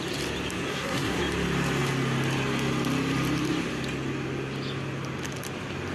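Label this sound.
packing tape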